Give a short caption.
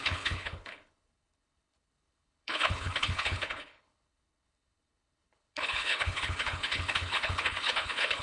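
Kawasaki EN450 (454 LTD) parallel-twin engine being turned over by its electric starter with the choke on, in six separate bursts of steady, evenly pulsed cranking. It does not catch: this is a hard cold start after the rusty carburetors were cleaned and rebuilt.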